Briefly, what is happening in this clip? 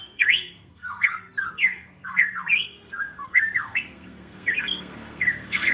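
Caged variable pitohui (cucak emas papua) calling vigorously in fast runs of short, sharp, loud notes.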